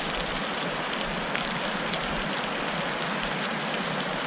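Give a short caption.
Light rain pattering on a tarp shelter: a steady hiss with scattered small drip ticks.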